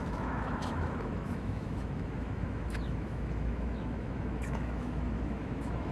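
Steady low rumble of vehicle traffic, with a few faint clicks and smacks of pizza being chewed close to the microphone.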